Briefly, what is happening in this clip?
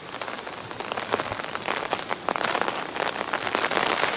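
Steady heavy typhoon rain pouring down. A few gusts of wind thump on the microphone.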